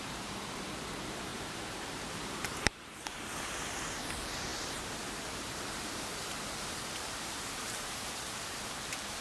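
Heavy rain pouring steadily onto a paved lot, heard as an even hiss. A single sharp click about two and a half seconds in, after which the rain sound briefly drops and returns.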